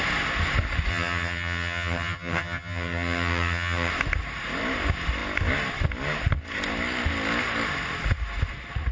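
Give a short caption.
Dirt bike engine revving up and down as the rider works the throttle on a sandy trail, with frequent knocks and clatter from the bumps and a heavy low rumble of wind and vibration on the bike-mounted microphone.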